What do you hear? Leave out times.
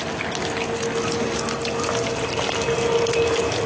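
A litter of puppies eating from shared bowls.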